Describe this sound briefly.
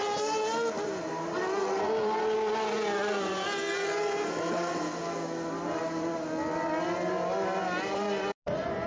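Several kartcross buggies' high-revving motorcycle engines racing on a dirt track. The engines overlap, and their pitch rises and falls with throttle and gear changes as the cars pass.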